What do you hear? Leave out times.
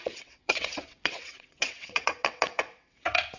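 Fried frog legs being tossed and stirred in a stainless-steel pot, with irregular clinks and scrapes against the metal over a steady hiss.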